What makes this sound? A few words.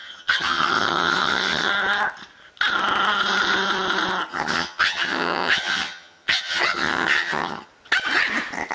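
dog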